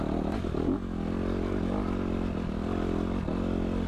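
Dirt bike engine running under load along a rocky trail, its revs rising and falling a little as the rider works the throttle.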